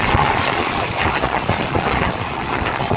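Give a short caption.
Passenger train running along the track, with steady rolling and rattling noise.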